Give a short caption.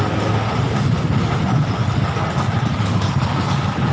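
Steady low rumble of motor-vehicle engines, unchanging throughout.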